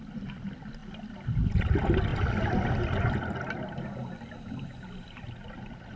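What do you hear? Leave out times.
Open-circuit scuba regulator breathing heard underwater.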